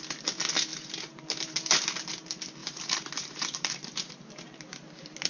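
Small clear plastic snack pouch crinkling and crackling in quick, irregular bursts as it is handled and opened by hand.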